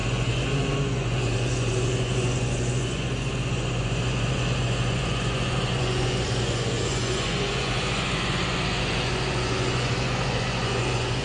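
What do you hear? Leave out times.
Large John Deere tractor pulling a forage harvester that chops standing silage crop and blows it into a high-dump wagon, the engines running steadily under load, heard from a truck alongside.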